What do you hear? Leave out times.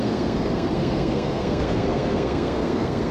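Ocean surf washing in over shoreline boulders.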